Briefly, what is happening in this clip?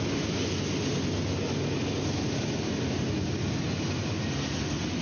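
Norfolk Southern diesel locomotives climbing upgrade at full throttle, engines wide open as they pass close by.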